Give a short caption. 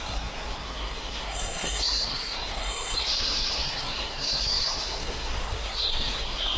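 Nature ambience.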